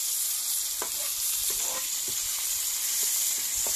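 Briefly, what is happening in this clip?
Curry masala of tomatoes, onions and green chillies frying and sizzling in an aluminium karahi over a wood fire: a steady high hiss.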